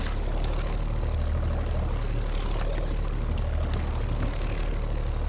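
A small fishing boat's outboard motor running steadily, a low drone, with a haze of wind and water noise over it.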